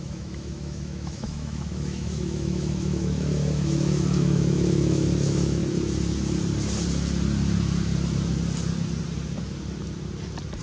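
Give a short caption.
A motor vehicle passing.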